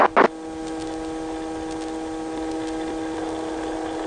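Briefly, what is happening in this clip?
Robinson R22 helicopter running on the ground, a steady pitched hum from the engine and rotor drivetrain in the cockpit.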